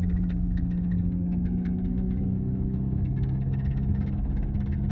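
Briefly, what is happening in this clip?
Steady mechanical drone of the vehicle in motion while the Corvette is towed, heard from inside its cabin.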